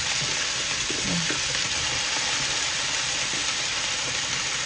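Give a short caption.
Napa cabbage and chicken frying in a hot nonstick wok: a steady sizzling hiss.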